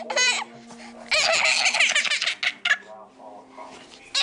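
A toddler laughing in high-pitched giggling bursts. One loud burst comes about a second in, and another rapid run of giggles starts near the end.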